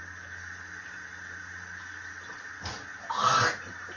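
A steady low hum and hiss, then about three seconds in a short, loud spit into a kitchen sink while brushing teeth.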